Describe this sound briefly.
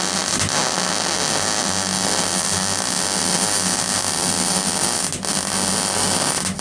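MIG welder arc welding steel in two runs, each starting and stopping abruptly with a steady hiss.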